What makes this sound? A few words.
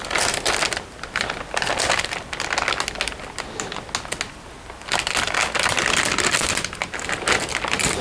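plastic bag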